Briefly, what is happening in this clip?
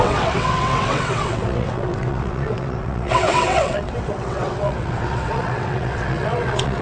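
Diesel engine and hydraulics of a New Holland tracked excavator working a log grapple.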